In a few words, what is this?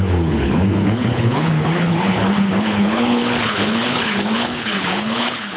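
car engine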